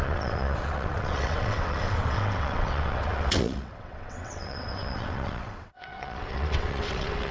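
Car bonnet lowered and shut with a single loud slam about halfway through, over a low steady rumble. Near the end a steady hum starts.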